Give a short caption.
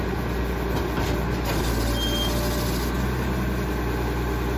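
Crane Carrier garbage truck's diesel engine running at low speed as the truck drives off and circles back.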